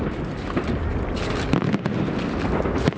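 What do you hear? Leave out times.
Aerial fireworks shells bursting in quick succession.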